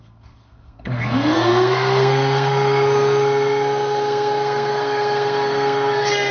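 DeWalt DW735 thickness planer switched on about a second in: the motor and cutter head spin up with a rising whine, then settle into a loud, steady whine at full speed.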